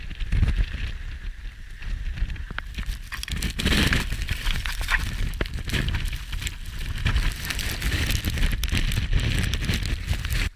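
Strong gusty wind buffeting the camera microphone in swells of low rumble, with blowing snow hissing and crackling against the camera. The sound cuts off suddenly near the end.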